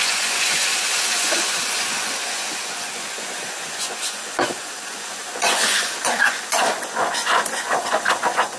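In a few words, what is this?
stirring pan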